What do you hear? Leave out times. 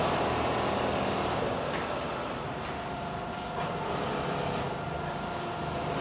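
Richpeace automatic sewing machines running in a steady factory din.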